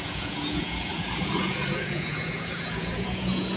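Motor vehicle engine running in road traffic, a steady low hum over a rumble.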